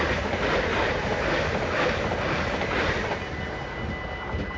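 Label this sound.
railroad crossing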